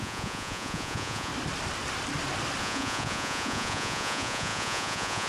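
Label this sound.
noise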